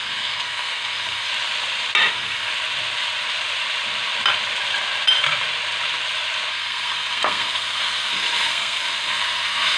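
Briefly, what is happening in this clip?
Sliced onions and tomatoes sizzling in hot oil in an aluminium pot while ground spices are stirred in. A metal slotted spoon scrapes through the pan and clinks sharply against the pot now and then.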